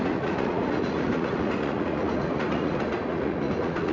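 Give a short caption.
CN freight train of tank cars rolling past at close range, with a steady loud noise of steel wheels running on the rails.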